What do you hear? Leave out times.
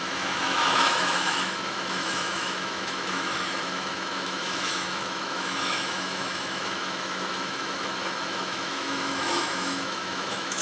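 Wood lathe running with a steady hum while a hand-held chisel cuts the spinning wooden spindle.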